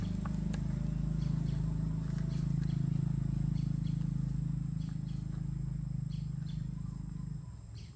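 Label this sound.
hum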